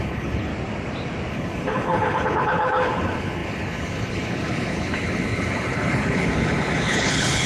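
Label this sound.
subway train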